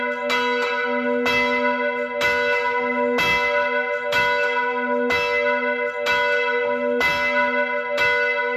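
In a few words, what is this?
church bell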